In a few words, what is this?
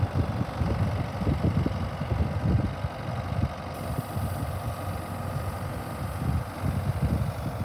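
sprayer engine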